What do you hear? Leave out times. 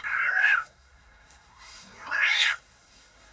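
Cat caterwauling while a tom pins a smaller tabby down by the scruff.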